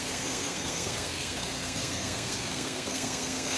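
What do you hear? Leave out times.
Monsoon rain falling steadily.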